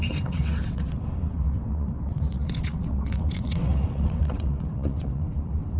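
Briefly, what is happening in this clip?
Dry white sage leaves crackling and rustling as fingers push them into a glass jar of dried rose petals.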